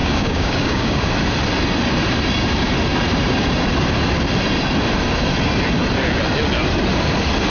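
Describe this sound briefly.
Coal hopper cars of a freight train rolling past at speed: a steady rumble of steel wheels on the rails with clickety-clack from the rail joints and faint wheel squeal.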